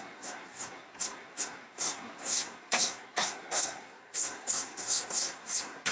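Quick repeated rubbing or scraping strokes on the opened laptop, about three a second, coming a little faster in the second half.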